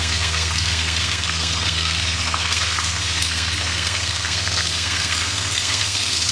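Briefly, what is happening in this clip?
Battered prawns deep-frying in hot oil in a wok: a steady sizzle with a low hum underneath. The prawns are about four minutes into frying and close to done.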